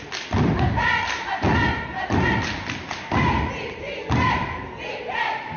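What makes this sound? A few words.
cheerleaders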